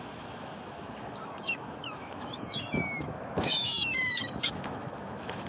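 Gulls calling: scattered squawks, then a louder flurry of several calls about halfway through, over a steady background rush.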